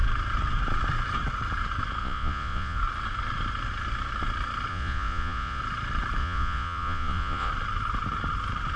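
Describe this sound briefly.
BMW R 1200 GS LC's liquid-cooled boxer twin running at low speed on a rough trail descent, a low rumble under a steady high hum.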